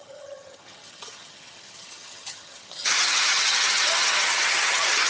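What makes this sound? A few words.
sizzling meat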